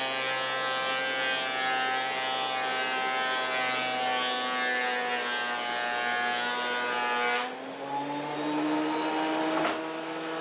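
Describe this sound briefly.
Delta 12-inch portable thickness planer switched on.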